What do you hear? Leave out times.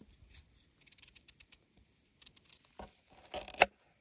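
A carrot being peeled with a small paring knife, faint scraping with light clicks.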